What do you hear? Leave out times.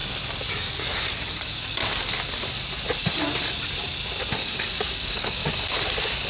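Steady high-pitched drone of insects, with scattered light clicks, snaps and rustles of leaves and twigs.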